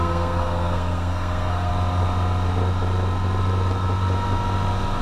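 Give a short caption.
Triumph TR4 race car's four-cylinder engine at full racing speed, heard from inside the cockpit: the revs climb and drop back several times as the driver changes gear.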